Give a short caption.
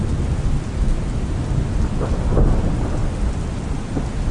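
Thunderstorm: steady rain with several rolls of low thunder rumbling in and fading.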